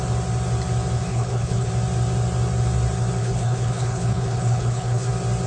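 A steady low hum with a few faint higher steady tones above it: background room noise from some running appliance. The thin stream of condensed milk makes no sound of its own.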